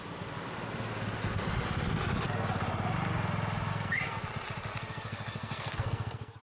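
Honda sport motorcycle engine running as the bike rides up, loudest about one to two seconds in, then an even pulsing idle that stops abruptly near the end.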